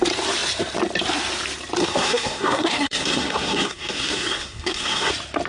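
Cauliflower florets being stirred into thick, wet masala batter in a metal pot with a spoon: wet squelching and sloshing, with scattered sharp knocks of the spoon against the pot.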